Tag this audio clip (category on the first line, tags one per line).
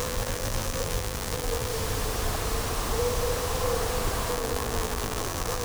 Soundscapes > Nature
raspberry-pi
field-recording
phenological-recording
nature
soundscape
natural-soundscape
meadow
alice-holt-forest